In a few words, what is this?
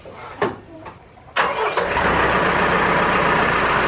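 tractor engine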